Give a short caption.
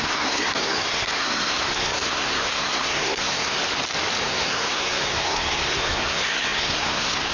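Rain falling: a steady hiss with scattered sharp ticks of drops.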